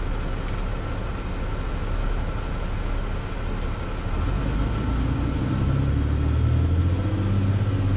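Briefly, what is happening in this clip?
Snow-plow truck heard from inside its cab while driving: a steady engine and road rumble with a faint steady whine.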